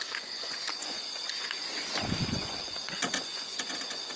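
Steady high-pitched drone of an insect chorus in the forest at dusk, with a few sharp clicks around the middle and a brief low rumble about two seconds in.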